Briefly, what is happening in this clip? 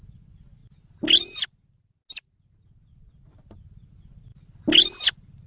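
Slaty-breasted rail calling.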